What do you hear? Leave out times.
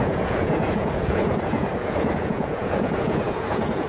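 Indian Railways express passenger train passing at speed.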